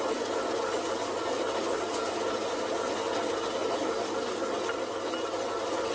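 Stainless-steel electric meat slicing machines running steadily, their motors and spinning blades giving an even whirring hum with a low electrical hum beneath.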